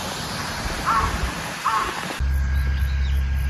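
Two short caws from a crow, about three-quarters of a second apart, over a faint hiss. Then the sound cuts abruptly to a steady low hum with faint, high bird chirps.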